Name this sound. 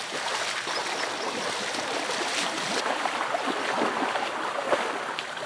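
frying oil, splashing water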